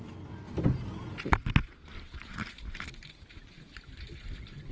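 A few sharp knocks against the camera, then underwater sound: the gurgling and crackle of a scuba diver's exhaled bubbles heard through the water.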